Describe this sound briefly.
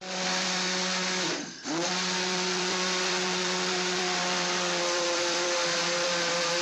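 Immersion blender motor running at full speed with its blade in a steel bowl of cooked onion curry base gravy, puréeing it smooth.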